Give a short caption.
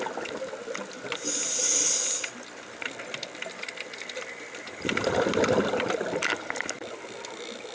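Scuba breathing through a demand regulator underwater.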